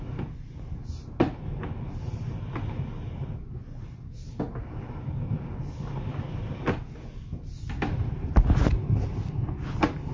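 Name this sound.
sewer camera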